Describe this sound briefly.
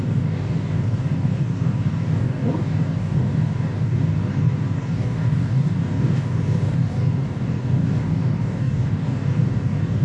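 Ninja dual-drawer air fryer running steadily with its fan on, a constant low whooshing hum, while it preheats.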